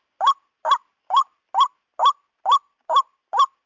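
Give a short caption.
White-breasted waterhen (ruwak-ruwak) call played as a bird-trapping lure.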